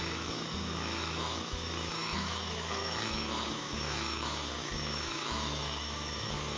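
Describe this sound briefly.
Electric hand mixer running steadily, its twin beaters whipping thick milk pudding with whipped-cream powder: an even motor whir with a thin high whine.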